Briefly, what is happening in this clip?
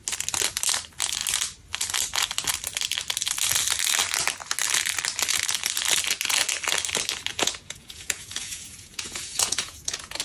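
Slime being squished and stretched by hand, with dense crackling and popping.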